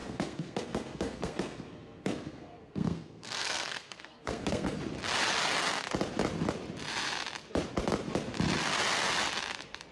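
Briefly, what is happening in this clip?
Aerial fireworks going off in quick succession.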